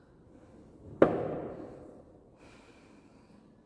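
A single sharp knock on a wooden window shutter about a second in, its echo dying away over about a second.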